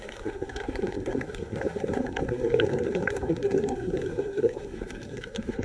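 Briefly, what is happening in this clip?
Scuba diver breathing through a regulator underwater.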